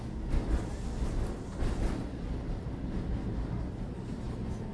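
Tatra T3A tram in motion, heard from inside the passenger car: a steady low rumble of the running gear on the rails, with a few short knocks and clatters about a half and one and a half seconds in.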